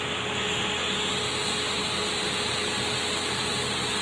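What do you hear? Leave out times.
Steady mechanical roar of a glassblowing workshop's furnaces and fans.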